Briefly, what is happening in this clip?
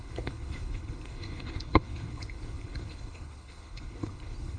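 Shallow seawater sloshing and lapping close by, over a steady low rumble.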